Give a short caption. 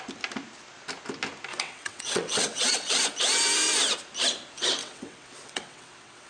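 Cordless drill driving bolts: scattered clicks and knocks.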